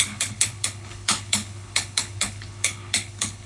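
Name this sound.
fork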